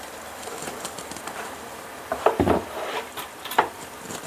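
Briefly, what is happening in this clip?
A wire being fished down through a hole drilled in the wall: several sharp clicks and knocks with faint scraping and rubbing between them.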